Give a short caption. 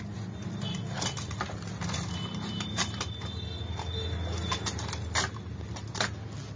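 Scattered small clicks and scrapes of a screwdriver and pliers working on switch terminals and wires in an opened switchboard, as the mains phase wire is unscrewed and pulled off the switches.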